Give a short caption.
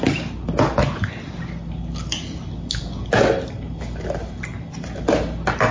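A man chewing and eating with wet mouth sounds, with a spoon clicking and scraping against a plastic takeout bowl; irregular short clicks and smacks.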